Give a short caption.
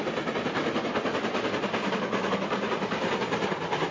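Steam locomotive hauling a passenger train past, working hard, its chimney exhaust beating rapidly over the rumble of the carriages on the rails.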